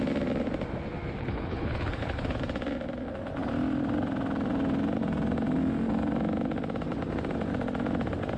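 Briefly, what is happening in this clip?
Trail dirt bike engine heard from the rider's helmet, running hard along a dirt track with the revs rising and falling as the throttle is worked.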